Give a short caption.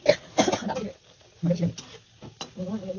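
Oil sizzling as a dalpuri deep-fries in a metal wok, with a few sharp clicks of a perforated metal spatula against the pan as it presses and turns the bread.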